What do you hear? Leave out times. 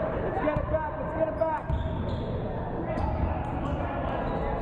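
Indoor basketball game: the ball bouncing on the hardwood gym floor, with players and people courtside calling out throughout, echoing in the large hall.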